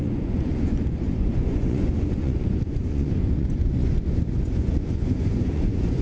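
Steady wind rush buffeting the microphone of an electric sportbike riding at close to 50 km/h. No motor note stands out.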